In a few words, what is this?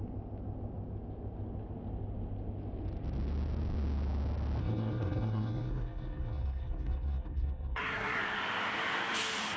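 car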